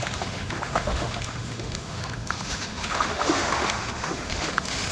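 Water splashing and sloshing in a shallow river: a hooked brown trout thrashing at the surface and a person wading through the current, the splashing densest a little past the middle.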